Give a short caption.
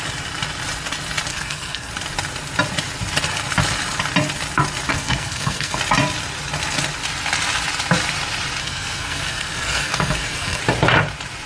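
Beaten egg sizzling as it fries in oil in a nonstick pan.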